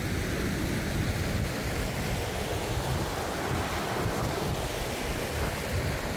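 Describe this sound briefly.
Wind buffeting the microphone in uneven gusts over the steady rush of a fast-flowing river running over rocks.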